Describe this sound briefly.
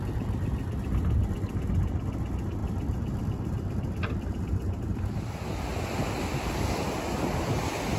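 Wind rushing over the microphone and sea noise aboard a sailboat under way, a low rumble with a few faint clicks.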